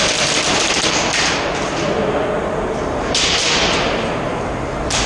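Airsoft guns firing, sharp cracks echoing in a large indoor hall: a quick string of shots at the start, one louder crack with a long echo about three seconds in, and another couple of cracks near the end.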